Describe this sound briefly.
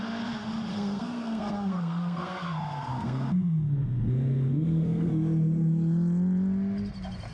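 Rally car engines revving hard as the cars pass on a tarmac stage, one after another, among them a Ford Fiesta Rally4. The pitch climbs and drops again and again with gear changes and lifts off the throttle.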